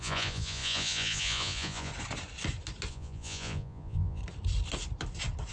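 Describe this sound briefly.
A sheet of 15 cm origami paper being folded and creased by hand on a tabletop: bursts of crisp paper rustling and rubbing as fingers slide along the folds, with a few sharp clicks.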